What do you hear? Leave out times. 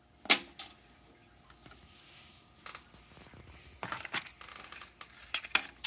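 Clicks and clunks of a Technics 677 cassette deck being loaded by hand: the cassette door opening, a cassette tape going in and the door being pushed shut.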